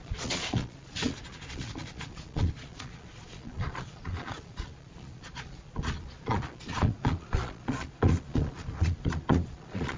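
Gold leaf on a carved ribbon ornament being rubbed down by hand with a soft wad, burnishing the dried leaf and showing up gaps: faint, irregular scratchy rubbing strokes with light knocks against the frame, busier in the second half.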